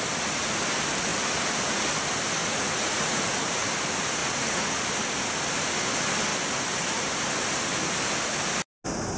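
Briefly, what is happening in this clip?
Nunobiki Falls in heavy flood after record rain: the steady, dense rush of a large volume of falling water and spray.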